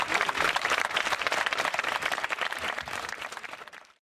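Audience applauding, a dense patter of many hands clapping that fades away over the last half-second.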